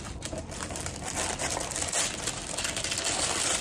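White paper gift wrapping crinkling and rustling as it is pulled open by hand, with one louder crackle about two seconds in.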